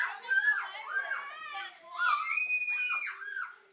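Young children shrieking and yelling excitedly over one another, with one long high-pitched scream about halfway through.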